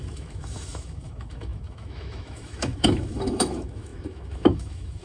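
A few sharp metal clicks and knocks from a bench vise being worked by hand, with a brass shotgun-shell head clamped in its jaws. Most of the clicks come between about two and a half and four and a half seconds in.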